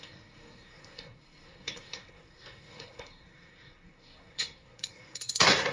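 Ratchet clicking in short spells while it runs a 3/4-inch Allen socket and the front axle in until snug. Near the end there is a loud metal clatter as the tool is set down on the lift's metal deck.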